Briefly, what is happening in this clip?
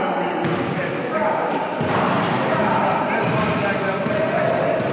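A man talking to a group in an echoing gym, his speech running on without a break, with repeated thuds like basketballs bouncing on the hardwood floor behind it.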